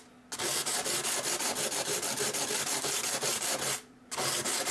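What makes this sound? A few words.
sandpaper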